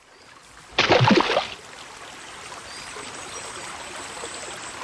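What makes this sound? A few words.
stream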